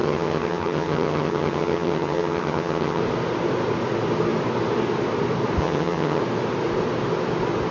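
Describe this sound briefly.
Steady low background noise, room tone with a faint hum, unchanging throughout and with no distinct sounds in it.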